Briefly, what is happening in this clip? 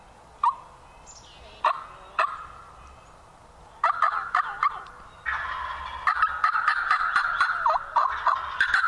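Turkey calling: a few single sharp yelps.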